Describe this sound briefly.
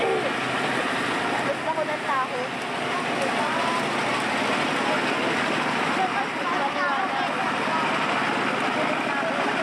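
Procession crowd: many voices talking at once in a steady, dense murmur, over a constant droning hum.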